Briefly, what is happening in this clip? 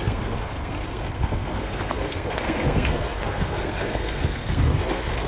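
Wind buffeting the microphone over small sea waves washing against shoreline rocks, in a steady rumbling rush.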